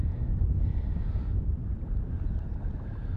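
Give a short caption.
Steady low rumble of wind on the microphone and water against a small fishing boat on choppy water.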